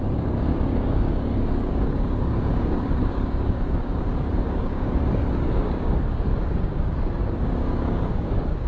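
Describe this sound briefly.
Royal Enfield Classic 350's single-cylinder engine running through its aftermarket silencer while the bike is ridden.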